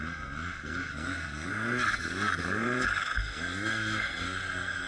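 Snowmobile engine revved again and again, its pitch rising and falling in a string of throttle blips, with a steady high hiss underneath.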